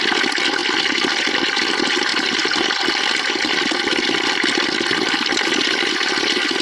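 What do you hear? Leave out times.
Spring water pouring steadily from a metal pipe spout in a rock wall, falling in a thin stream.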